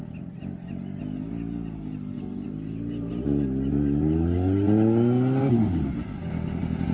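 Suzuki GSR750's inline-four engine accelerating: the engine note climbs steadily, then drops sharply about five and a half seconds in as the throttle is closed.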